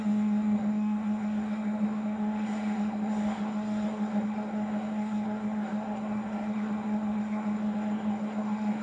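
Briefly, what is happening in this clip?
Small electric pottery wheel's motor humming steadily while wet clay is shaped on the spinning wheel head.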